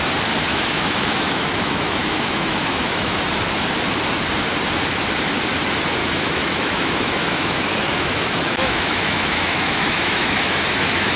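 A waterfall's water pouring down in a steady, even rush that gets a little brighter about eight and a half seconds in.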